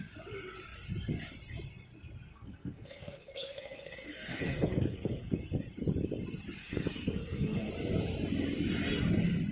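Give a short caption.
Road traffic.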